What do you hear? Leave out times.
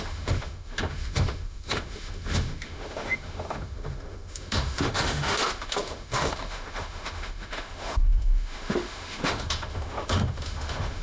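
Hand work splicing solid copper neutral wires inside a metal electrical panel: irregular clicks, scrapes and rustles of wire and gloved hands handling pliers and twist-on wire connectors.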